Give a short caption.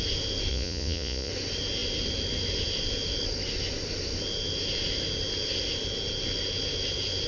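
Night insects trilling.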